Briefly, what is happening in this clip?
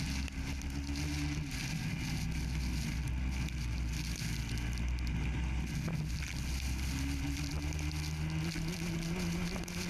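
Biland SA250 kart's four-stroke engine heard onboard, its revs rising and falling through corners.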